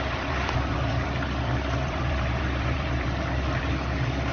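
Scallion-oil sauce bubbling and sizzling softly in a wok, heated only by the oil left hot from frying. A steady, even hiss, with a low steady hum underneath.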